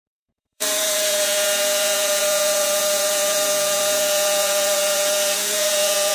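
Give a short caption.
Cordless jigsaw cutting out a handle slot in a pine board.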